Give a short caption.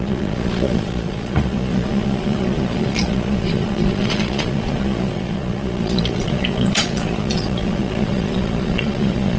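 Fresh pennywort juice poured over ice cubes in a tall glass, with the ice clinking and crackling as the liquid settles, over a steady low hum. A few sharp clinks of glass and spoon.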